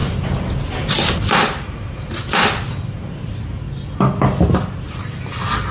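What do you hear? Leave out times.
A cleaver-style kitchen knife slicing a lotus root into rounds on a plastic cutting board.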